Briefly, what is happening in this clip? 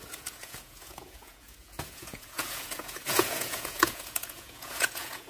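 A rooster clucking as it is caught and held by hand, amid rustling of dry bamboo leaves underfoot.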